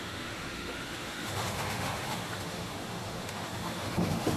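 Soybean oil pouring from a large tin into a big fryer vat, a steady splashing patter over a low hum of factory machinery. A few sharp knocks come near the end.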